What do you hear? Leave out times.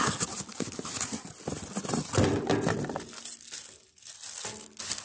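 Clear plastic wrapping crinkling and rustling as it is handled close to the phone's microphone.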